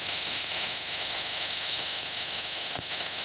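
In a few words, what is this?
frying food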